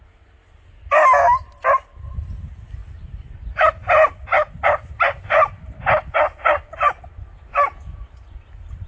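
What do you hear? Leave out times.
Beagles barking on a scent trail.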